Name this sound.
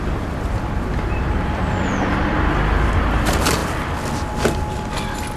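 keys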